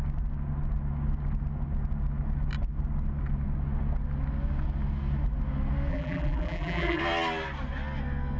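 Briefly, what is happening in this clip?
Nissan 370Z's 3.7-litre V6 through a Fast Intentions cat-back exhaust with catless test pipes, heard from inside the cabin: a steady low drone while cruising.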